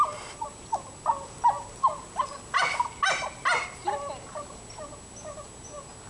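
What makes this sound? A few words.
dog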